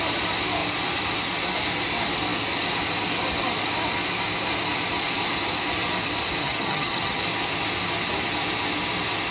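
Homemade band sawmill running, a steady even hiss of the blade and motor with no breaks or changes.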